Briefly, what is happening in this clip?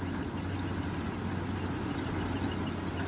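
Crawler rice combine harvester running steadily as it cuts paddy: its engine and machinery make a continuous drone with a steady low hum.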